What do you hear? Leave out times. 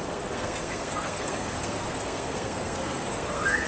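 Tropical forest ambience.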